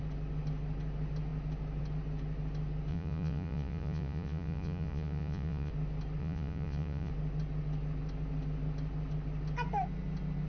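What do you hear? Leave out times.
A 1-ton refrigerated box truck's engine idling steadily while stopped.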